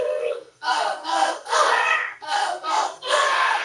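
A class of young children chanting a phonics chant loudly in unison, in about five short rhythmic phrases.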